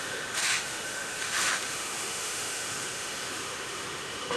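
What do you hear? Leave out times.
Homemade air blower, a 12-volt DC fan from an old Dell computer case, running steadily: a whir of rushing air with a steady high whine. A few knocks from handling it come through.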